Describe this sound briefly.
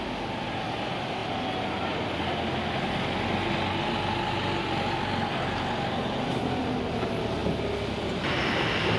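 Heavy flatbed lorry's diesel engine running steadily as the truck drives off under load.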